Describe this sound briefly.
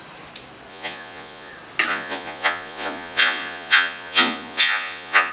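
Metal ladle knocking and clinking against the side of an aluminium kadai while stirring thick curry.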